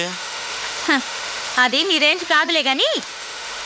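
Steady hiss of rain throughout, with a few words of speech about two seconds in.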